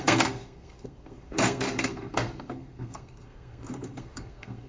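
Quick runs of sharp mechanical clicks, one at the start and another about two seconds in, over a steady low hum from an Edesa front-loading washing machine. It stands with its drum still, as its refill is not working.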